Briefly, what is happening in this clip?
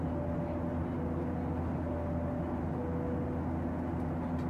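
Steady cabin noise of a Ryanair Boeing 737-800 in its climb: the engines' drone and the rush of air over the fuselage, with a constant low hum underneath.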